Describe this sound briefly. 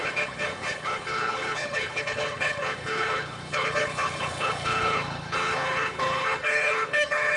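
Bus telolet horn, a multi-note basuri-style horn, playing a fast continuous tune.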